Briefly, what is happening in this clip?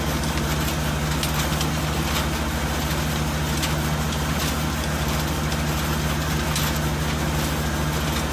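Revolver RT508 trommel screen running steadily, its engine giving a constant low drone, with scattered short clicks and knocks over it throughout.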